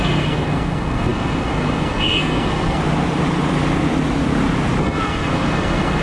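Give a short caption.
Steady engine and road noise of riding along a busy city street in traffic, with a few short vehicle horn toots.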